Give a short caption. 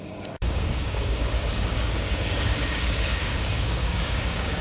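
Turbine helicopters flying low past in several clips cut together, loud, with the steady beat of the main rotor blades and turbine whine.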